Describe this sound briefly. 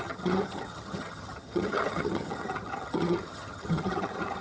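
Battery-powered cat toy whirring as its wand darts around under a nylon cover, giving an irregular patter of rustles and clicks.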